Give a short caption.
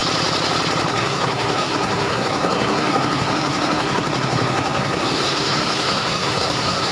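Homemade bench circular saw with a 24-inch blade ripping a log lengthwise into planks. It runs loud and steady with a rapid pulse underneath, and a high cutting whine swells several times as the log is pushed through the blade.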